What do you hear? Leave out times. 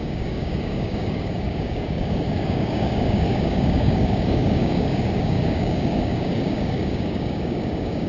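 Steady roar of big ocean surf breaking over rocks, mixed with wind buffeting the microphone.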